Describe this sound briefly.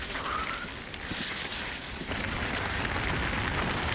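Mountain bike rolling fast down a dirt forest singletrack, heard as wind rush buffeting a helmet-mounted GoPro's microphone over the tyre noise, with occasional sharp clicks and knocks.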